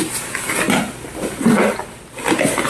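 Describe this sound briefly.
Clear plastic packaging crinkling and rustling in irregular bursts as it is handled and pulled off a new backpack.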